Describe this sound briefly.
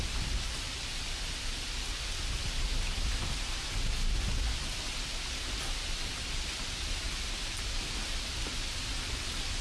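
Steady hissing noise throughout, with a few low thumps.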